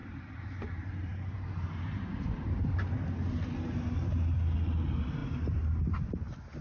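The Yamaha QuieTech EFI golf cart's single-cylinder gas engine running as a steady low hum that builds toward the middle and drops away near the end, with a few light clicks.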